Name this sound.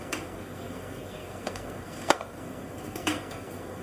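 idli steamer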